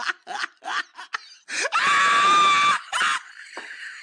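Rapid laughter in short bursts, about three a second, then a loud scream about one and a half seconds in, held for about a second, with a shorter cry just after.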